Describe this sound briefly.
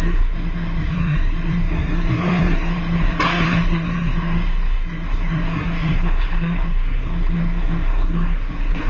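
Mercedes-AMG A45's turbocharged four-cylinder engine droning under heavy wind noise on a fast mountain drive, its pitch stepping up and dipping a few times with acceleration and gear changes. Rattling from the rough road surface.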